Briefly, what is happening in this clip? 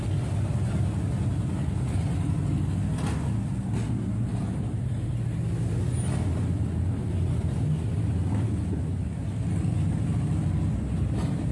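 Several cruiser motorcycles idling together, a steady low engine rumble.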